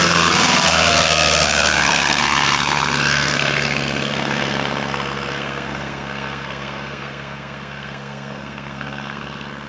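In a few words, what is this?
airplane engine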